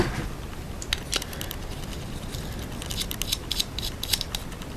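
Small irregular clicks and light rustling of hands handling small parts: a plastic parts bag and a standoff being fitted and twisted into a carbon-fibre gimbal damper plate.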